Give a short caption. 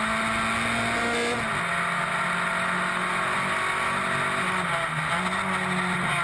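Single-seater racing car engine at full racing load, its pitch climbing through the revs and dropping sharply at each gear change, several times over. A steady rush of wind and road noise runs under it.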